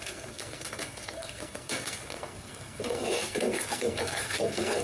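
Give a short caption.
A metal spatula scraping and clinking against a frying pan as eggs are stirred and turned, with light sizzling of the frying eggs.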